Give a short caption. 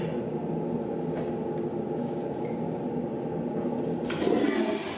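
Toto toilet flushing.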